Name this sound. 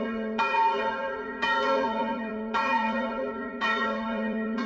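church bell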